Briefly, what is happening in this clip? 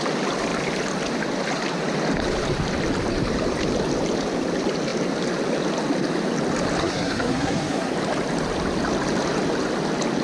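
Fast mountain river current rushing over stones, a steady wash of water.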